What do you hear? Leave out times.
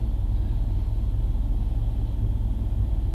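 A steady low rumble throughout.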